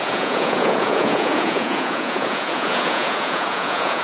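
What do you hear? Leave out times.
Sea rushing and splashing along the hull of a sailing yacht as it drives through waves under sail, with wind buffeting the microphone. The water noise comes in surges as waves break against the side.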